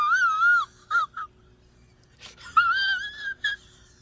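A man's high-pitched, squealing wheeze of a laugh that warbles up and down for about the first second. It breaks into a couple of short squeaks, then comes back as a steadier squeal later on.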